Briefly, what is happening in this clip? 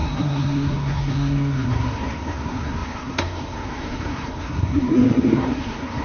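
Commercial flushometer toilet flushing: a steady rush of water.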